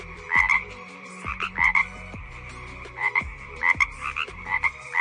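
Frogs croaking: short, repeated croaks, mostly in quick pairs or threes, coming about once a second.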